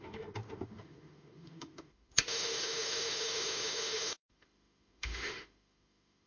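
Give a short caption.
Small electric motor running in separate short bursts with abrupt cuts between them.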